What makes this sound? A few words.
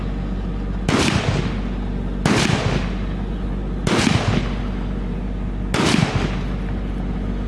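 rifle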